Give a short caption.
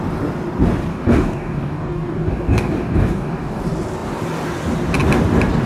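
Hong Kong electric double-decker tram running along its street tracks, heard from aboard.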